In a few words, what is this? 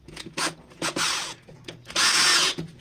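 power screwdriver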